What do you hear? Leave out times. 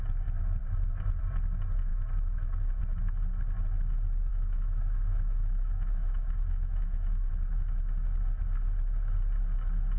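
Ikarus C42's 100 hp Rotax 912 ULS flat-four engine and propeller running steadily, heard up close as the aircraft rolls along the runway.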